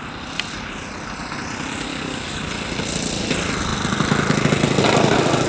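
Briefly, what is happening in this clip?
Radio-controlled Ju 87 Stuka scale model's engine and propeller in flight.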